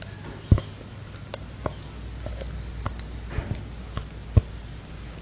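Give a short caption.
Kitchen handling sounds as cream cheese filling is scooped and spread with a silicone spatula: scattered soft clicks and taps.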